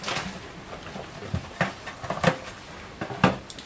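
Scattered short crunches and clicks from people eating Pocky biscuit sticks and handling the snack packets, with a few soft murmurs.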